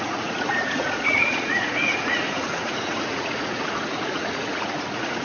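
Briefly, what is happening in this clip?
Steady rush of a stream's flowing water.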